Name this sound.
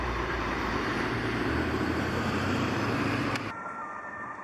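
fire truck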